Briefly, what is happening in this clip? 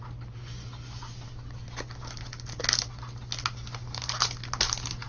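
Foil wrapper of a Magic.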